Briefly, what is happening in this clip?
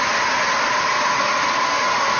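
Homemade turbocharger gas turbine running with a loud, steady combustion roar.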